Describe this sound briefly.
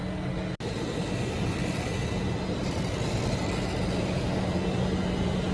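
Steady drone of plastic pipe factory machinery: a running hum with a few faint steady tones.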